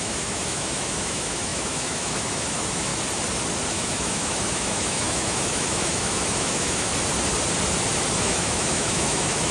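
Sangrampunji (Mayabi) waterfall cascading over boulders close by: a steady, loud rush of falling water that swells slightly towards the end.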